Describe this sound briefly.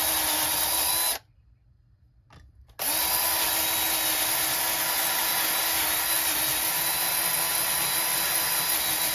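Cordless drill running with its bit against a vise jaw plate: a few short trigger blips, a brief run.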